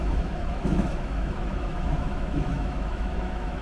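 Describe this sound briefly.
Subway train in motion: a steady rumble of wheels on the rails.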